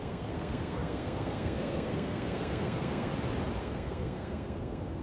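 Ocean surf breaking and foaming water washing around the shallows, a steady rush that swells a little about halfway through.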